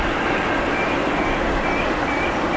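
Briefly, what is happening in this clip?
Steady distant drone of a pair of Class 37 diesel locomotives, English Electric engines, approaching on the line.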